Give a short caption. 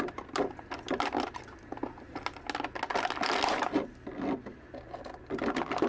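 Clear plastic packaging tray crinkling and clicking in irregular bursts as it is handled and the plastic ties holding the figures in it are cut.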